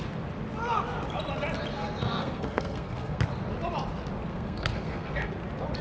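A football kicked and bouncing on a hard-surface court: several sharp thuds, the loudest about halfway through, amid shouts from players.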